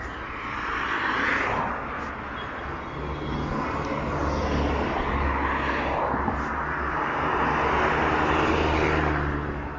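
City road traffic going by: the tyre and engine noise of passing cars and a bus, with a low engine drone that builds about halfway through and stays loudest toward the end.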